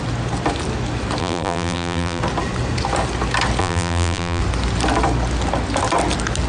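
Footsteps on a hard tiled mall floor, unevenly spaced taps with a sharper knock about five and a half seconds in, over a steady low hum of the building's ventilation.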